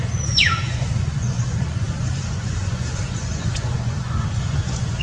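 A steady low rumble, with two short high calls sliding sharply down in pitch about a second apart near the start, and a faint click about three and a half seconds in.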